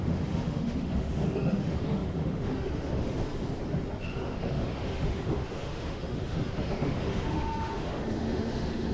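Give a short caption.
Inside an SMRT C151 metro train slowing into its terminus: a steady rumble of wheels on rail with clatter, and running tones that fall slowly in pitch as it decelerates.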